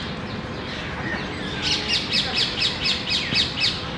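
A rapid run of about ten high, short chirps, each dropping slightly in pitch, about five a second for two seconds. A single chirp comes right at the start.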